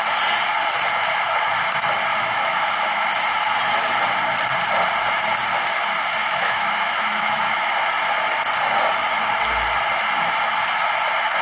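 Light, irregular typing on a laptop keyboard, soft key clicks over a faint steady hiss.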